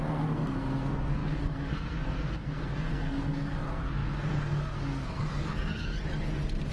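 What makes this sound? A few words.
car engine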